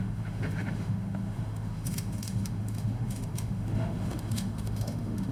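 Plastic opening picks prying along the seam of a Samsung Galaxy A3 phone, giving a scattered run of small plastic clicks and snaps, thickest in the middle few seconds, as the housing is worked apart.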